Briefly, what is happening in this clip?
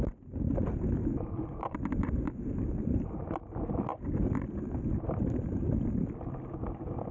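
A bicycle rolling over a gravel road: a rough tyre crunch with frequent irregular clicks and knocks as the bike rattles over stones and bumps, and wind buffeting the microphone.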